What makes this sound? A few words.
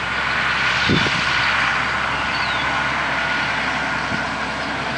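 tractor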